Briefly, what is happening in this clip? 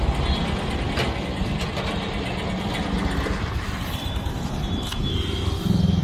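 Roadside traffic.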